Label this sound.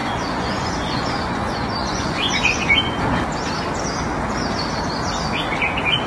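bird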